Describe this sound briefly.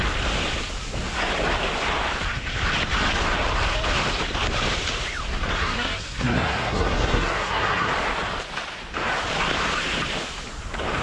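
Skis scraping and hissing over snow through a run of turns.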